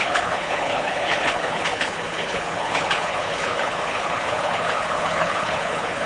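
A KATO HO-scale KiHa 58/KiHa 65 diesel railcar model running along the track, its drive making a steady whirr while the wheels click over rail joints, in clusters about one and a half and two and a half seconds in. The used model has been serviced and runs steadily.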